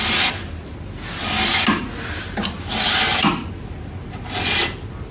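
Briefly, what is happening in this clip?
Stainless-steel AC fin comb drawn again and again down through the fins of an air-conditioner condenser coil, straightening and cleaning them.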